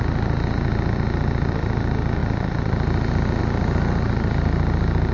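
Steady low engine rumble of a vehicle idling, with a constant noise wash over it.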